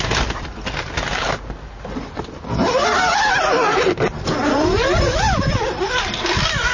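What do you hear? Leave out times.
A clear urethane window sheet being let down and hung over an open van tailgate.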